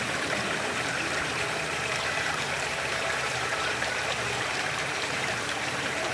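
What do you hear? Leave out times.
Steady rush of river water trickling and lapping close by, with a faint low hum beneath it.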